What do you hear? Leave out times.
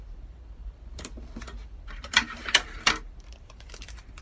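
Clear sticky tape being pulled off its roll and torn, with paper handled as it is pressed onto a paper book jacket.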